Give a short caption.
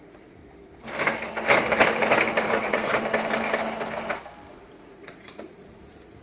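Singer electric sewing machine stitching ribbon and fringe trim onto a shirt, in two runs.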